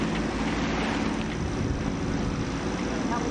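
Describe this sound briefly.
Steady wind and water noise aboard a sailboat under way.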